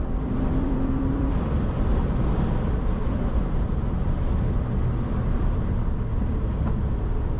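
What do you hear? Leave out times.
Porsche Boxster's engine running at a steady cruise under strong road and tyre rumble, heard from inside the car.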